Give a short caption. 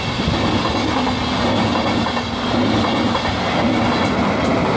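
ČD Railjet passenger train passing at speed, its wheels clacking rhythmically over the rail joints and points.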